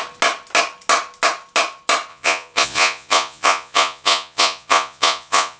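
A steady run of sharp knocks, about three a second, evenly spaced, with a faint ringing tone under the first half.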